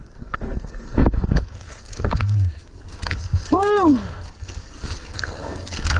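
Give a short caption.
Seawater splashing and sloshing against a surfboard and a waterline action camera as a surfer paddles, with irregular splashes and a low rumble of water on the microphone.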